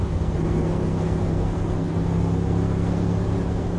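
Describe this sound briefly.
Ducati Monster 620's air-cooled L-twin engine running under way, its note rising and falling many times as the throttle opens and closes and the gears change.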